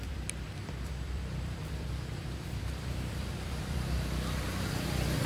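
A low, steady engine rumble that grows louder near the end, with one faint click about half a second in.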